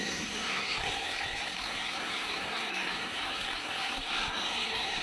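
Cordless drill running, driving screws while a loudspeaker driver is fastened into its cabinet. Its whine drops in pitch over the first second, with a sharp click, then holds steady until it stops near the end.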